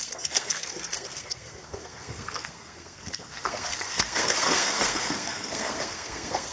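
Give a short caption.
Water splashing and sloshing in a swimming pool.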